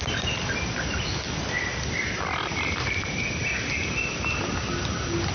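Forest ambience: a steady high-pitched insect drone like crickets, with scattered faint clicks, and a soft low call pulsing about twice a second near the end.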